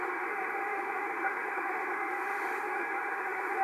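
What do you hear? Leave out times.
Homebuilt vacuum-tube 40-meter shortwave receiver's audio output, running on only 12 volts plate and filament: steady, narrow static with faint amateur-band voices under it.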